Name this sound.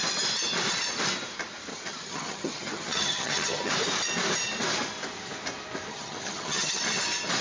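train wheels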